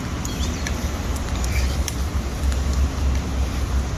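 Steady low rumble of city street traffic, with a few faint ticks.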